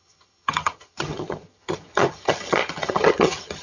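Paper and cardboard packaging being handled: a quick run of crinkles, taps and clicks starting about a second in.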